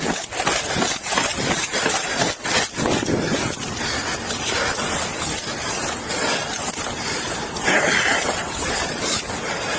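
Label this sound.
police siren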